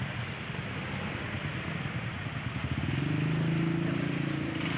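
Busy road traffic close by: cars and motorcycles running past in a steady wash of engine and tyre noise, with one engine growing louder about three seconds in.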